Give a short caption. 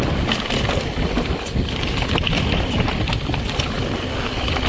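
Mountain bike riding fast down a dirt singletrack: knobby tyres rumbling over the dirt with frequent small knocks and rattles from the bike over roots and rocks, under steady wind noise on the microphone.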